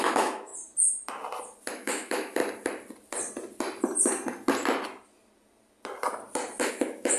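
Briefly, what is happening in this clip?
Kitchen knife being drawn through a slab of set maria mole (gelatin coconut marshmallow) in an aluminium baking pan, making runs of rapid sticky clicks and scrapes.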